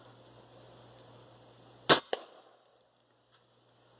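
A single shot from an FX Impact MkII .30-calibre PCP air rifle, a sharp crack about two seconds in, followed a quarter second later by a smaller crack as the hybrid slug strikes the water-filled beer can.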